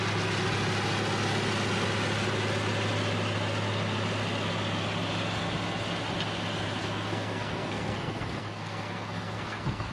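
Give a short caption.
White 4-270 tractor's Caterpillar 10.5-litre six-cylinder turbocharged diesel running steadily under load while pulling a strip-till toolbar, with wind buffeting the microphone.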